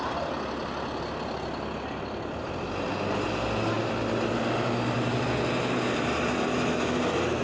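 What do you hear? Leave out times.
City street traffic: vehicles passing and idling at an intersection, a steady mix of engines and tyre noise.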